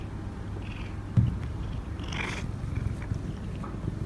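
An Oriental cat purring faintly, with a soft thump about one and a half seconds in.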